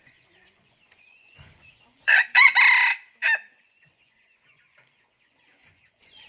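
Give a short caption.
Roosters crowing, about five crows spread out with long gaps between them.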